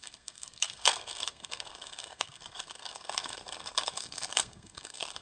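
Amber Kapton tape being handled and pressed down on a 3D printer's heatbed, a faint crinkling with scattered sharp crackles, the loudest about half a second in and again about two seconds in.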